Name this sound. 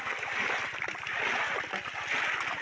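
water splashing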